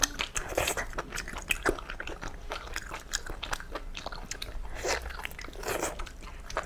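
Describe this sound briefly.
Close-up eating sounds: biting and tearing braised meat off the bone and chewing it, a steady run of irregular clicks and smacks.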